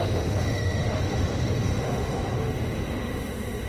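Freight train rolling past: steady rumble of wheels on rail with a thin, steady wheel squeal, slowly getting quieter.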